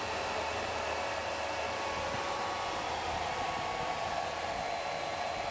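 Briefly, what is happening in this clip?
FlyCool fully electric vapor-cycle air conditioner running in A/C mode: its brushless blower pushes a steady rush of air at about 300 CFM, with a steady whirring tone on top.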